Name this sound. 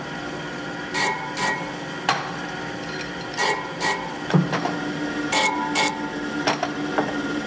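disc sander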